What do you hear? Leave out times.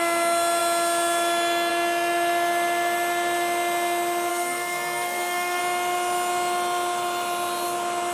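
Table-mounted router with a rail-and-stile bit spinning up.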